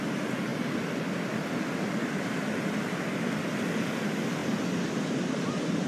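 Steady, even rushing background noise with no firework bangs or pops.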